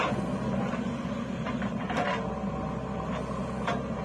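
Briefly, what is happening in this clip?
JCB 3DX backhoe loader's diesel engine running steadily under load as the backhoe digs soil. Scattered sharp metallic clanks from the bucket and arm.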